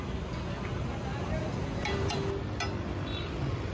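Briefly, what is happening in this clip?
Steady street traffic noise, with a few sharp clinks of a metal serving ladle against the steel biryani pot and plate, each ringing briefly.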